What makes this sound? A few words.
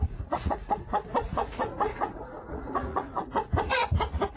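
rooster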